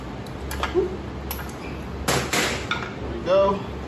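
Parts of a soft-serve machine's dispensing door being handled and set down on a stainless steel table: a string of sharp clicks and clinks, the two loudest a little past halfway.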